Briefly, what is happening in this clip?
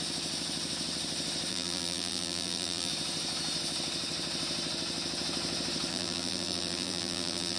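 Sawmill saw bench running steadily while a mahogany branch log is fed lengthwise through the blade.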